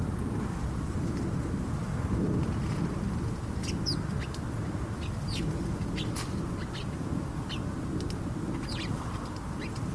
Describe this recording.
Sparrows in their bush (bed time). Workers in village street. Distant traffic noise. Passing plane. We can also hear swift calls. Moineaux dans leur buisson (à l’heure du coucher). Voix d'ouvriers dans la rue du village. Bruit de trafic lointain. Passage d’un avion. On peut aussi entendre des martinets.